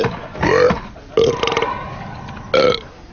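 People forcing deliberate belches, four short burps in quick succession, in a burping contest.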